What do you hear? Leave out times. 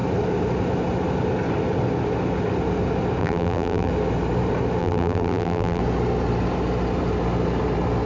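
JCB backhoe loader's diesel engine running steadily under load while the backhoe digs and loads.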